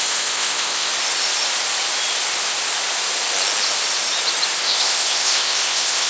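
Steady outdoor insect ambience, a high constant hiss and tone, with a few faint short chirps around the middle.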